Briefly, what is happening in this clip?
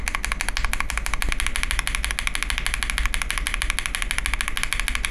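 Continuous fast typing on a custom mechanical keyboard with a polycarbonate plate and GMK keycaps: a dense, steady stream of keystroke clacks.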